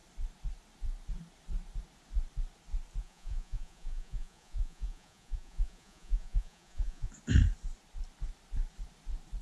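Soft low thumps in a steady rhythm, about three to four a second, from a spinning reel being cranked slowly on a retrieve. One louder knock comes about three-quarters of the way through.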